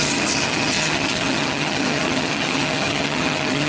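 Steady mechanical hum and whir of laboratory machinery, with a faint steady tone over it. A couple of faint ticks come about a second in.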